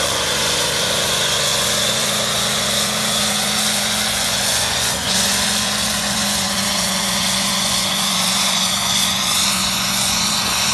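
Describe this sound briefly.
Vintage diesel tractor engine running hard at steady high revs under full load, dragging a weight-transfer sled on a pulling track. A high steady whine sits over the engine note.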